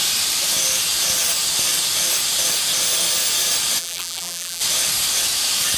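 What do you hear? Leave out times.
Electric angle grinder smoothing the pointy ridges off a small fiberglass part.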